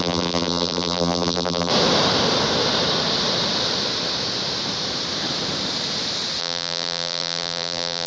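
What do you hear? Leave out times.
Ocean waves breaking and washing up the beach in two long surges.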